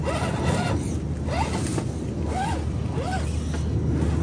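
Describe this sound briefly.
Radio-controlled scale crawler trucks' electric motors and geared drivetrains whining in short spurts that rise and fall in pitch with the throttle as the trucks climb over dry leaves.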